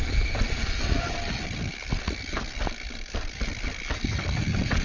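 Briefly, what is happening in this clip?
Mountain bike riding a rough rocky trail: tyres rolling and bumping over rock, the chain and frame rattling, and the rear hub ticking while it coasts, over wind rumble on the microphone.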